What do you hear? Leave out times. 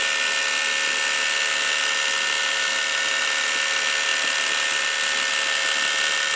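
Chuck key clicking and knocking as a four-jaw chuck is tightened on a South Bend 9A lathe.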